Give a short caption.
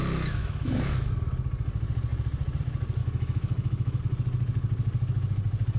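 KTM RC sport bike's single-cylinder engine pulling away and riding.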